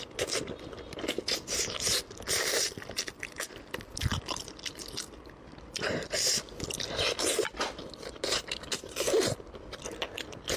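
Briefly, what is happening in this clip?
A person biting and chewing braised pork close to the microphone: many irregular crunches and mouth clicks.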